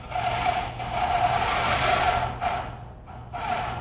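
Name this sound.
servo motor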